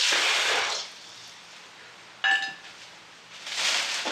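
A steady hiss cuts off about a second in. After a pause comes a single sharp clink of kitchenware that rings briefly.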